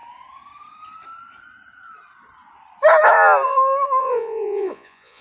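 A faint ambulance siren wailing, its pitch rising and falling slowly. About three seconds in, an Alaskan Malamute answers it with one loud howl lasting about two seconds, sliding down in pitch at the end.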